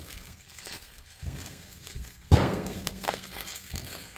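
Plastic bubble wrap being pulled and torn open by hand, crinkling, with a sudden louder crackle about two seconds in.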